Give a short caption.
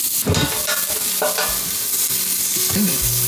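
Mushrooms and marinated meat sizzling and frying on the hot grate of a portable gas grill.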